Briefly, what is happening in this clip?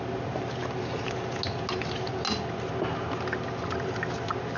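Light handling noise with a handful of sharp, separate clicks and clinks, spaced irregularly, from gloved hands fitting a new base gasket over the cylinder studs of a Honda ATC250R two-stroke engine's bare crankcase beside the piston.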